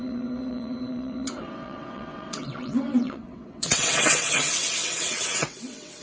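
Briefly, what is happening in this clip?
Stepper motors of a LowRider 3 CNC plasma table whining steadily as the gantry moves the torch.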